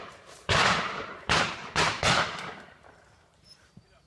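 Several shotguns firing at driven partridges: a ragged volley of about five shots in the first two and a half seconds, each ringing out and echoing off the valley before the next.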